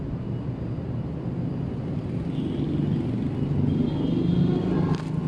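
City street traffic: a steady low rumble of vehicle engines that grows louder over a few seconds, with a short click about four and a half seconds in.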